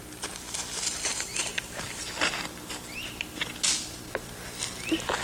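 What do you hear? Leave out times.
Footsteps on twigs and leaf litter: irregular light crunches and snaps.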